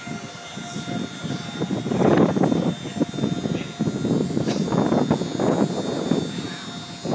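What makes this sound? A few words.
siren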